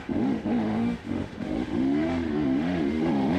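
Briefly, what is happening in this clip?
Off-road racing motorcycle engine, heard from the rider's helmet camera, revving up and down constantly as the throttle is worked through the woods.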